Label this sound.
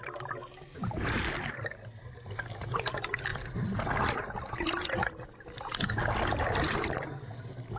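scuba bubbles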